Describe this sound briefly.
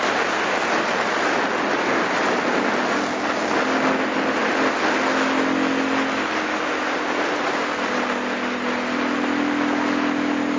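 Supermoto motorcycle engine running on the move, its pitch stepping up and down with the throttle, under heavy wind noise on the microphone.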